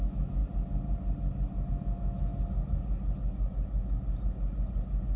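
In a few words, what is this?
engine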